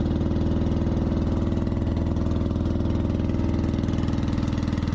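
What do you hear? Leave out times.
Engine of a motorized outrigger boat (bangka) running at a steady, unchanging speed while the boat is underway.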